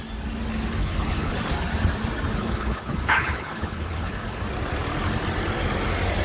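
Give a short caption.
Street traffic running steadily, with a few short car-horn toots.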